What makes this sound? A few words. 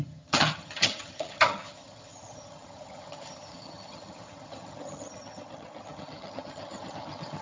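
footsteps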